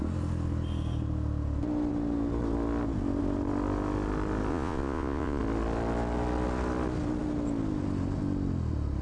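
KTM 390 Duke (third generation) single-cylinder engine under way. Its revs climb steadily from about two seconds in as the throttle is opened, then fall away as it closes near the end.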